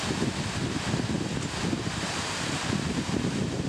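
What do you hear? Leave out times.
A fast mountain river rushing over rocks, a steady full hiss, with wind on the microphone.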